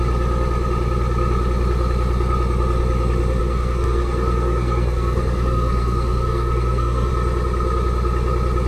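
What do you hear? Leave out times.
A fishing boat's engine running steadily at an even speed, a constant low drone.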